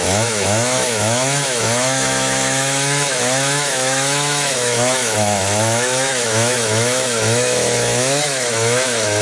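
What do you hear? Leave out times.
Stihl two-stroke chainsaw at full throttle, cutting through a large log, its pitch wavering up and down as the chain loads and unloads in the wood.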